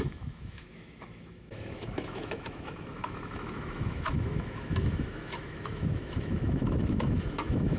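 A vehicle driving over rough ground: a low rumble with scattered sharp knocks and rattles, growing louder from about six and a half seconds in.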